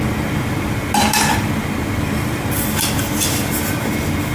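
Light metallic clinks from a Trangia aluminium kettle as it is handled: two sharp clinks close together about a second in, then a couple of fainter ones later.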